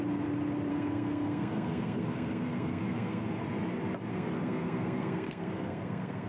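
Steady drone of a tractor working a grain cart in the field, heard from inside the cab, with a humming tone that drops away about one and a half seconds in.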